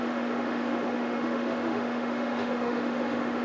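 Steady background hiss with a constant low hum running under it, and a few faint, distant ticks.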